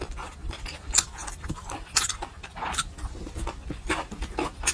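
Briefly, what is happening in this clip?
Close-miked mouth sounds of a person eating fatty braised pork.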